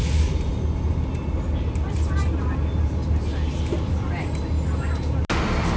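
Steady low engine rumble of idling buses echoing in an enclosed transit station, with a brief hiss just after the start and faint distant voices.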